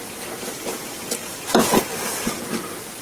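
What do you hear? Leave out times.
Hands handling small metal parts on a wooden workbench: faint ticks and touches.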